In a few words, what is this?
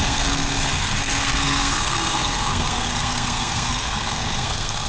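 frying oil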